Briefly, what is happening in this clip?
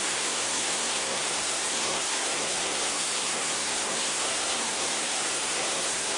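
Tall, narrow waterfall pouring down a rock face: a steady, unchanging rush of falling water, heavy in high hiss.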